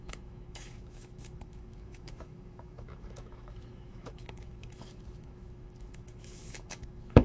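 Trading cards being handled on a table: faint rustles and small clicks, then a quick run of loud thumps near the end as the cards are set down and knocked against the tabletop.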